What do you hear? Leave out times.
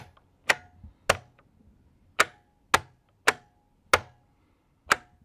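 Unicomp buckling-spring mechanical keyboard.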